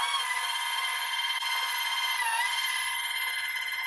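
Stand mixer motor starting up and running with a steady whine as its wire whisk beats flour into sweet potato pie filling. The pitch dips briefly about two and a half seconds in and begins to climb right at the end.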